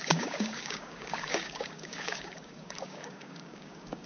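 Shallow river water splashing and lapping as a released walleye kicks away from the bank: a few sharp splashes in the first two seconds, then quieter lapping.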